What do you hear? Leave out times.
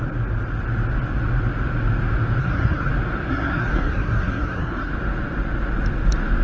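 Steady wind rushing over the microphone of a paraglider pilot's worn camera in flight, with a deep rumble and a constant hiss.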